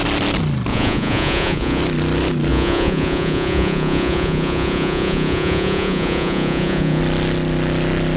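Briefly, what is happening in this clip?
Hot rod's exposed V8 held at high revs through a long burnout, its rear tyres spinning and hissing on the asphalt.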